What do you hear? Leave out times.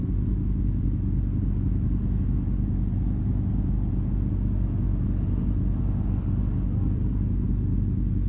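Motorcycle engine running with wind noise while riding.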